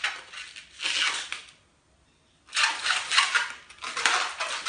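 Black latex modelling balloon being twisted and squeezed in the hands, the rubber rubbing and squeaking. It comes in two stretches, with a short pause just under two seconds in.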